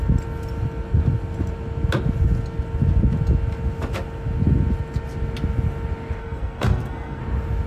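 Car door being worked: a few clicks as it is opened and someone climbs in, then the door shutting with a sharp thud about six and a half seconds in. A steady hum and gusty low rumble run underneath.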